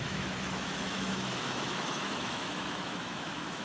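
Traffic noise: a motor vehicle's low engine hum that fades away over the first couple of seconds, over a steady rush of background noise.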